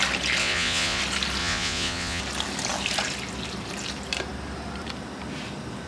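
Water being poured in a steady stream into a steel pot of chopped onions, splashing over the onion pieces. The pour eases off about three and a half seconds in, leaving a fainter trickle.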